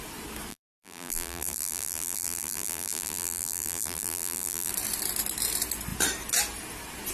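Handling clinks and knocks of a drinking glass and a steel plate as the glass is set down over a lit candle standing in water. A sharp knock comes just after a brief dropout about a second in, followed by a scatter of small clicks, and two more clicks come about a second before the end.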